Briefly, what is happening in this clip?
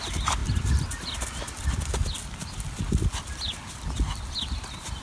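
A ridden horse walking on grass, its hooves falling in soft, irregular thuds on the turf.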